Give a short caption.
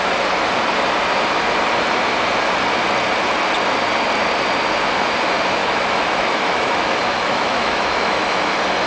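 Fokker 100 jetliner cockpit noise in flight: a steady, even rush of air and machinery with a thin high whine held over it.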